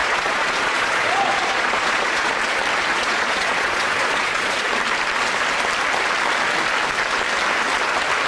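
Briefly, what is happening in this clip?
Large audience applauding steadily.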